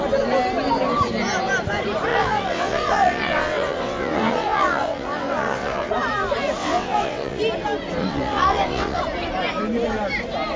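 Crowd chatter from a group of children and adults, many voices talking and calling out at once and overlapping, with no single voice standing out.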